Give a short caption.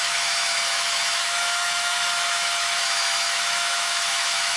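Benchtop drill press running a cloth buffing wheel, with steel wrench parts held against it for polishing: a steady motor whine over a rubbing hiss.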